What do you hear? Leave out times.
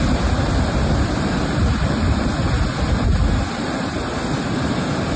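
A tall waterfall in heavy flood flow gives a steady, loud rushing of water crashing into its plunge pool.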